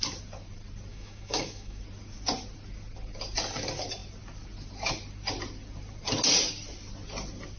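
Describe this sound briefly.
Irregular light clicks and knocks as steel sash cramps are handled and adjusted on a glued-up wooden panel.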